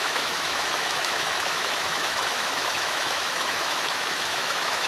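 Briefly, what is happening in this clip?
Shallow stream flowing over rocks: a steady rush of water, its loudness stepping abruptly up or down several times.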